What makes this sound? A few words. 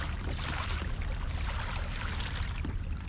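kayak on water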